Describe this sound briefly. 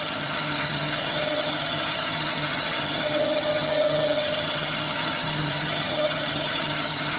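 CNC router spindle running with a fine carving bit cutting into a wooden panel: a steady high-speed whine with the hiss of the bit milling wood.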